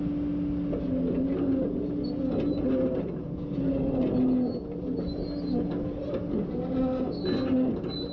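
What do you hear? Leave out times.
Tigercat knuckleboom loader's diesel engine running steadily as the machine travels slowly, with a few short high squeaks.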